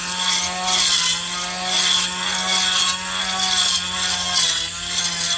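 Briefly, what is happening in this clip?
Small handheld grass trimmer with a toothed metal blade running steadily, its motor tone dipping and recovering as the blade cuts through clover and grass. A few sharp clicks come as the blade strikes something hard.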